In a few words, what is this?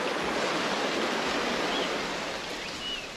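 stream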